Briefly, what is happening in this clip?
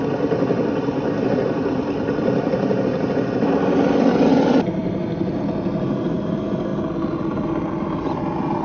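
Traxxas TRX-4 Mercedes G500 RC crawler's electric motor and geared drivetrain whining while it crawls over rock, the pitch rising and falling with the throttle.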